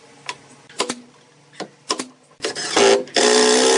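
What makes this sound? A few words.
impact driver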